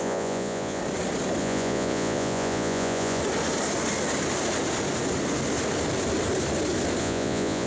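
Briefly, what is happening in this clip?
Freight cars of a long mixed freight train rolling past: a steady, loud rolling noise of steel wheels on the rails, with the clatter of the cars.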